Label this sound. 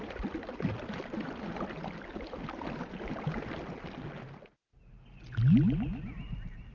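water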